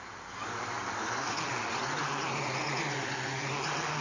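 Quadcopter's four brushless motors (Multistar 4108-480Kv) with 13-inch carbon-fibre props spooling up to lift off and hover, the buzzing hum swelling about a second in. The pitch sways up and down as the motors correct a shaky hover.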